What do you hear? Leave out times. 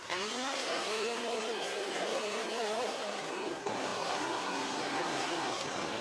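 Several demolition derby cars' engines revving hard over and over, their pitch rising and falling, over a steady haze of engine and tyre noise.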